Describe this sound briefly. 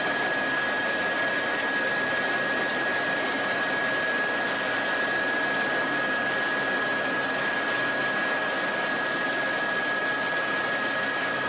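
Aircraft engine running steadily with a constant high whine over a dense drone.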